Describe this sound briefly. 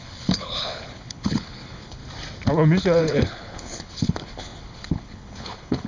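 Sparse sharp knocks and clicks over a faint background.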